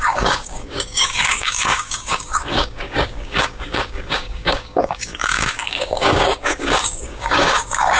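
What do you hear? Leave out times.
Pieces of colored ice being bitten and chewed close to a clip-on microphone: a continuous run of sharp, crisp crunches and cracks.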